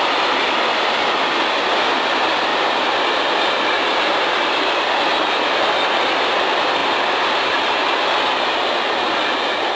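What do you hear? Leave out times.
Freight train of covered hopper wagons rolling past on the rails.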